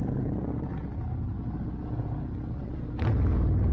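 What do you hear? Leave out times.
Motorcycle engine pulling away from a stop and accelerating hard through the gears, with short dips in sound at the gear changes.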